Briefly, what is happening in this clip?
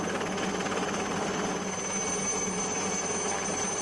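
Aérospatiale SA 315B Lama helicopter at close range: a steady high-pitched turbine whine over the fast chop of the main rotor.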